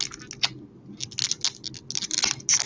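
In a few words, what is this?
booster pack wrapper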